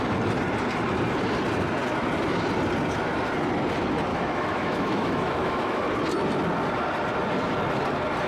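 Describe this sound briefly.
New Holland 273 twine-tie square baler running off a tractor's 540 PTO: a loud, steady mechanical clatter of the working baler.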